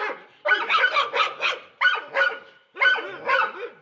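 A Doberman and a Staffordshire terrier wrestling, barking in quick runs of several barks with short pauses between the runs.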